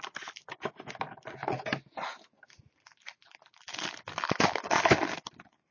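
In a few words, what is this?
card packaging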